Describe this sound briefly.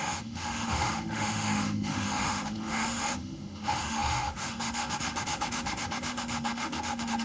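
Charcoal pencil scratching on paper in fast back-and-forth shading strokes, stopping briefly a few times between runs of strokes.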